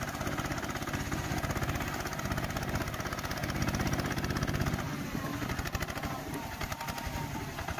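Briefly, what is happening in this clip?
Engine of a two-wheel walking tractor running steadily under load as its cage wheels churn through a flooded rice paddy.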